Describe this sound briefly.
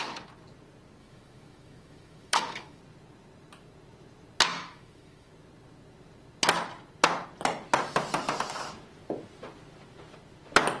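Ping-pong balls striking plastic cups and the table.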